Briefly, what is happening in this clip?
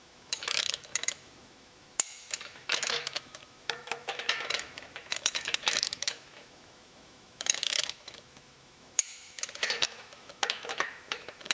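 Hand ratchet clicking in short quick runs, with small metal clinks of tools and parts, as spark plugs are run into the cylinder heads.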